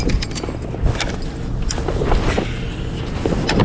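Scattered small clicks and knocks of fishing gear being handled on a kayak, about four sharp ones over a low rumble.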